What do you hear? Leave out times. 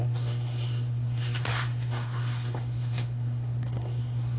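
Pages of a paperback book being handled and turned, with a few faint, short paper rustles over a steady low hum.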